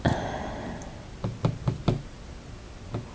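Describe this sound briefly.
Paintbrush scrubbing and dabbing acrylic paint onto paper.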